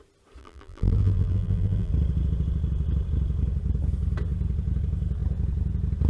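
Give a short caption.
Motorcycle engine heard through a microphone inside the rider's helmet as the bike pulls away and rides off. A few faint clicks come first.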